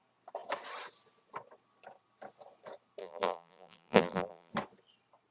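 Cardboard Lego set box being handled: a run of short scrapes and rustles, with a louder knock about three and a half seconds in as the box is moved and set down.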